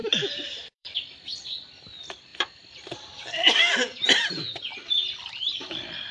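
Birds calling in the open, with a cluster of short calls that swoop up and down in pitch about halfway through, and a few sharp clicks.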